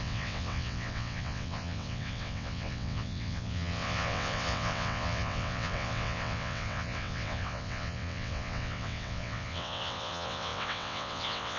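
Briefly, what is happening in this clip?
Food sizzling as it fries in oil in a small aluminium camping pan on a portable gas stove, the sizzle changing abruptly several times.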